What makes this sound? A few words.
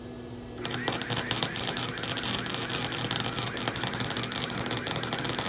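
welder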